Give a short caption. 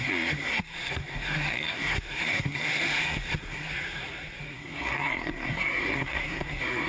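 KTM 350 SX-F's single-cylinder four-stroke engine ridden hard on a motocross track, its pitch climbing and dropping again and again as it is revved and shifted. Heard from a helmet camera, with wind noise and knocks over the microphone.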